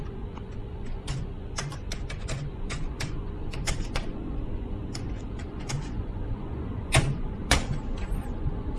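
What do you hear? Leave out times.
Typing on a computer keyboard: irregular keystrokes coming in short runs with pauses between them.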